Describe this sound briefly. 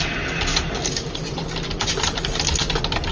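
Computer keyboard being typed on in short, irregular runs of light key clicks, fairly quiet.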